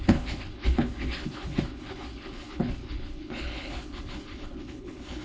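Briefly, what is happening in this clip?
A cloth rubbing and wiping over the ceramic top of a toilet pan.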